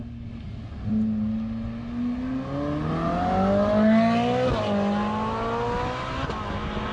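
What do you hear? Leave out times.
Ferrari 458's naturally aspirated V8 accelerating and revving as it passes, its pitch sweeping up and down several times.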